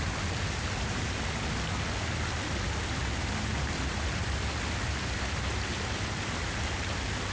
Karlsplatz fountain, Vienna
binaural recording of the big fountain at Karlsplatz
Vienna, Austria, 8 August 2011